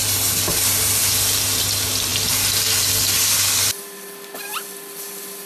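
Pineapple slices sizzling in hot oil in a frying pan. The sizzle is loud at first, then drops suddenly about three and a half seconds in to a much quieter sizzle.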